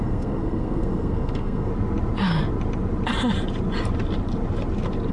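A person eating a sauce-dipped fried chicken finger, with faint mouth and chewing clicks over a steady car-cabin hum. There are two short breathy voice sounds, about two and three seconds in.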